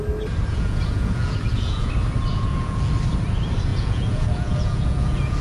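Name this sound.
bird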